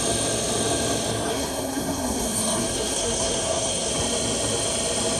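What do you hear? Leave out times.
Cincinnati universal tool and cutter grinder's spindle running with a steady hum and hiss, with no knocking or vibration, a sign of a spindle in good order.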